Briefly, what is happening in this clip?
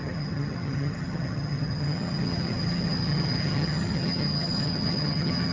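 Clayton CD40 diesel locomotive heard from its cab while travelling on the rails, a steady rumbling running noise with high wheel squeal on top.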